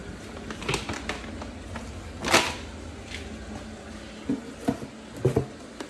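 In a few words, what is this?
water tap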